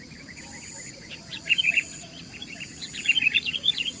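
Sooty-headed bulbul calling in quick, bubbly chirps: a short burst about one and a half seconds in and a longer run about three seconds in. A steady, pulsing high insect trill runs underneath.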